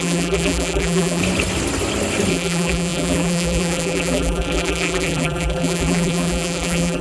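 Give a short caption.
Rock water fountain running, its water trickling and splashing steadily.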